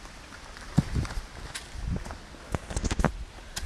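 Hiking boots stepping and scuffing on rock as a hiker scrambles over boulders. There are several sharp knocks and scrapes: one about a second in, and a cluster near three seconds.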